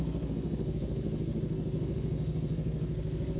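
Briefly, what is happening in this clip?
Kawasaki Ninja 250 FI parallel-twin engine through an aftermarket slip-on racing exhaust, idling steadily.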